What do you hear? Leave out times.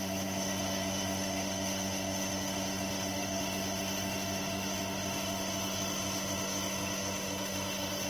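Vacuum pump running with a steady hum while two-part polyurethane resin degasses in the vacuum chamber.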